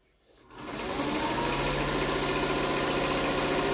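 Electric sewing machine starting about a second in, its motor rising to speed, then stitching at a steady, even rate.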